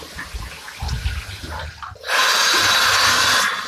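Water running for about a second and a half, a steady hiss that starts abruptly just past the middle and cuts off suddenly. Faint low rumbling comes before it.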